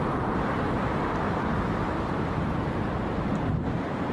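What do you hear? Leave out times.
Road traffic.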